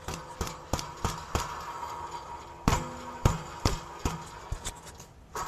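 The rear wheel hub of a 2001 BMW E46 is turned by hand, and its worn wheel bearing makes a rough, noisy grind with regular clicks about three times a second. The bearing is bad.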